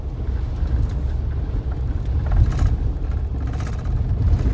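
Pickup truck driving on a wet dirt road, heard from inside the cab: a steady low engine and tyre rumble with a few light knocks and taps from the rough, muddy surface.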